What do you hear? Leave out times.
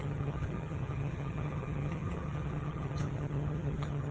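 Steady low background rumble, with a few light clicks of hand tools against metal engine parts.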